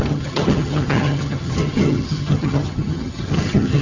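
Irregular footsteps and shuffling of several people moving about on a stage, with a few light knocks.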